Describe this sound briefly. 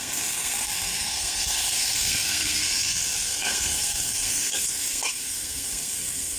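Adobo marinade of soy sauce and vinegar poured into a hot wok of browned chicken and pork, sizzling and hissing as it hits the hot metal.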